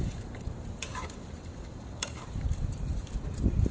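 Metal spoon stirring dried anchovies frying in a nonstick pan, with a few sharp scrapes and clicks of the spoon against the pan about one and two seconds in. A low rumble runs underneath and swells near the end.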